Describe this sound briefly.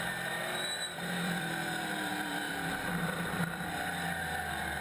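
Chevrolet Camaro race car's ZZ4 small-block V8 running hard, heard from inside the stripped cockpit, its pitch rising and falling again and again as the driver accelerates, changes gear and lifts for corners.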